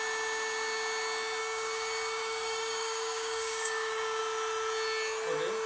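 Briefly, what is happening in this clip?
Small corded electric air pump running with a steady whine as it blows air into a PVC play mat's inflatable outer ring.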